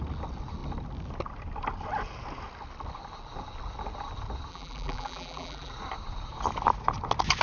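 Wind buffeting the microphone and water lapping against a plastic kayak hull, a steady low rumble. About six and a half seconds in, a quick run of sharp clicks and knocks close to the microphone.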